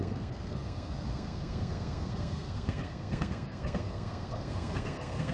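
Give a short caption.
Norfolk Southern freight train's boxcars and autorack cars rolling past: the steady noise of steel wheels on the rails, with a run of clacks as the wheel trucks cross rail joints.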